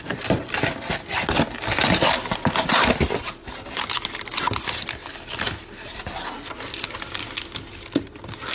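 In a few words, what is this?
cardboard box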